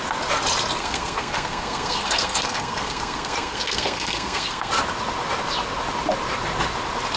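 Frothy yeast starter poured slowly from a plastic jug into a plastic barrel of jam mash: faint trickling and dripping liquid with scattered small splashes and clicks.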